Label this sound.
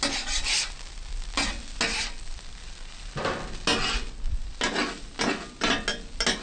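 spatula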